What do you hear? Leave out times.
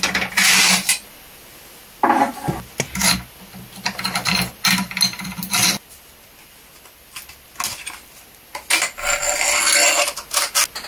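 A rusty Chassepot M1866 rifle being dismantled by hand: scattered knocks, clicks and metal-on-metal rubbing as its parts are handled.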